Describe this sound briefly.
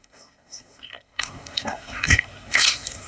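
Close-miked chewing of a forkful of chocolate-glazed sponge cake: moist mouth smacks and clicks in clusters.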